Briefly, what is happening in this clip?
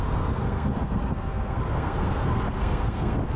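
Wind buffeting the microphone over steady road and engine noise while travelling at highway speed.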